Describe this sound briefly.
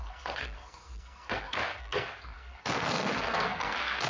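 Aerial fireworks exploding, a dense run of crackling bursts.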